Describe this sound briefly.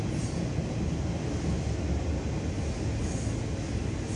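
Train running past close by: a steady low rumble with irregular sharp high clacks and squeals from the wheels on the rails.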